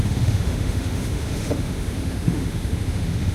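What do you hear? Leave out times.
Low, flickering rumble of background noise.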